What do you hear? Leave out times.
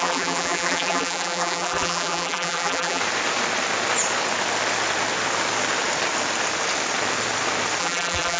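Steady rain falling, with muddy runoff water streaming along the ground.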